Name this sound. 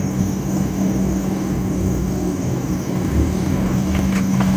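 motor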